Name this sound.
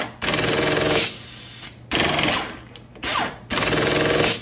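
pulse tool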